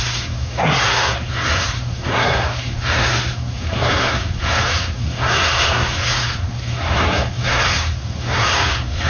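A man breathing hard and rhythmically while doing squats: quick, even breaths, one to two a second, the loudest a little over half a second in. A steady low hum sits underneath.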